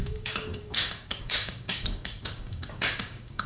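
Hand slapping and patting a bare belly: a dozen or so sharp skin slaps at an uneven pace.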